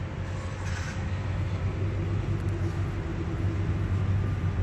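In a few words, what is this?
truck engine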